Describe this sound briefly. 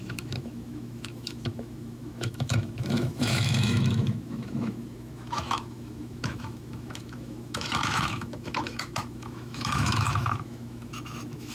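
Small die-cast toy cars and a toy box truck being handled and set down on a wooden tabletop: scattered clicks, knocks and rustling.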